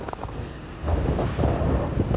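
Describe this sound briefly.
Wind buffeting the microphone on a moving two-wheeler in street traffic, over a low road and engine rumble.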